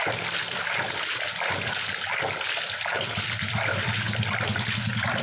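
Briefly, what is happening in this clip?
Homemade 4-inch PVC hydraulic ram pump (hydram) running.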